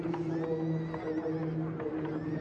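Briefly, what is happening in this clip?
Welsh Cob stallion whinnying, with a few hoof knocks on the ground.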